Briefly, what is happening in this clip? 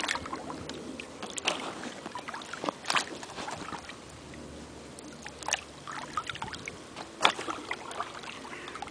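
Paddling an inflatable canoe: the paddle blade dipping and splashing in the water and dripping.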